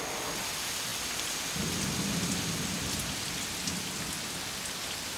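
Heavy rain falling steadily on forest leaves, with a low rumble joining about two seconds in.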